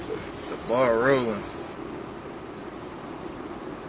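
A man's short hum with a wavering pitch about a second in, over a faint steady low hum in a car cabin.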